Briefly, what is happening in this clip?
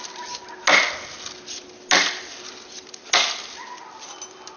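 Rinaldi "American" boy's axe chopping into a fallen beech log.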